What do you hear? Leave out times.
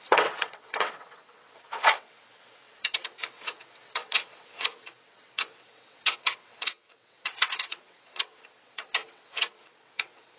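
Ratchet wrench clicking in quick runs with pauses between, as the mounting bolt of a worn serpentine belt tensioner is backed out a little at a time.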